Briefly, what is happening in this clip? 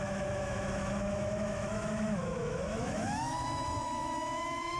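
FPV quadcopter's brushless motors and 5040 propellers whining, the pitch wavering constantly with the throttle.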